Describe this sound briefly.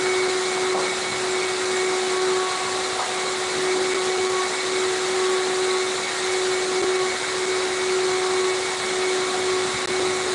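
Vacuum cleaner running steadily with a constant whine, used on a car's interior.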